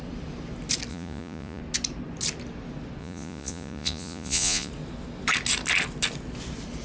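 Gloved hands packing and pressing gauze in a wet surgical wound: soft squishing and rustling with scattered light clicks, and a cluster of louder rustles about four and a half to five and a half seconds in.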